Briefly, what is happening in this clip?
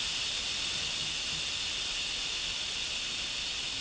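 Compressed air hissing steadily out of a homemade compressor's air tank as it is bled down, growing gradually quieter as the pressure falls. The tank is being emptied so that the pressure switch will restart the refrigerator compressor.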